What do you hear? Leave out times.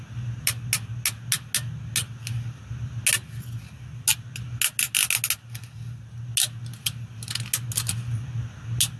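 Steel handcuffs worked in gloved hands: irregular sharp metallic clicks and clinks.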